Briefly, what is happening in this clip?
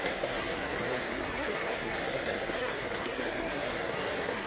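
Shallow creek running over rocks and cobbles: a steady, unbroken rush of water.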